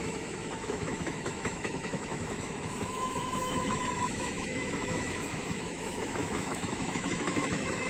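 EMU local train's coaches passing close by: a steady rumble of wheels on rail with a faint steady whine over it.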